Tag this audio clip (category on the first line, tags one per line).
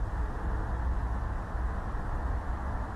Soundscapes > Nature
meadow
raspberry-pi
soundscape
field-recording